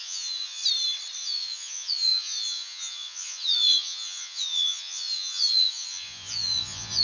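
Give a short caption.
Outdoor nature ambience.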